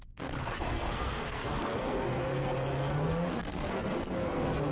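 Inside a moving car: a loud, steady rush of road and wind noise after a brief cut-out at the start, with a low hum that rises in pitch a couple of seconds in.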